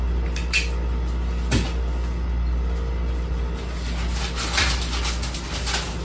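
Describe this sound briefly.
Handling noise from items in a cardboard box being rummaged through: a few separate light knocks and clicks.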